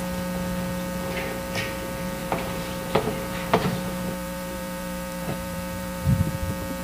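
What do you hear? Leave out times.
Steady electrical mains hum in the audio feed, with a few faint, short clicks and knocks scattered through it.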